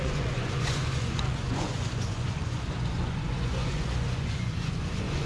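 A machine running with a steady low hum, with a few faint clicks of handling over it.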